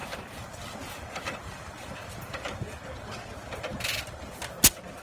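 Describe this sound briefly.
Antique flywheel stationary gas engines running, an irregular clicking and knocking of their valve gear and firing strokes.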